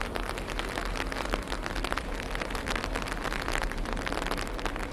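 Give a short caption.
Steady rain falling: a dense, even patter of raindrops hitting the ground and surfaces around.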